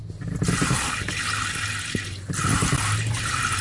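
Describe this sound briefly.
Water spraying from a shower-style faucet head into a stainless steel sink, fed by a manual foot pump that is being worked by hand. It comes in two long surges with a brief dip between them.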